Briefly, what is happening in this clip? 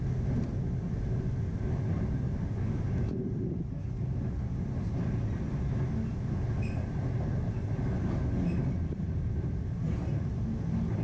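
A 25T passenger coach running on the rails, heard from inside the carriage: a steady low rumble of wheels and bogies.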